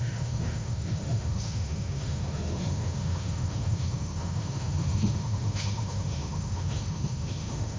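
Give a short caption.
Steady high-pitched insect shrilling, one unbroken tone, over a low steady rumble of background noise.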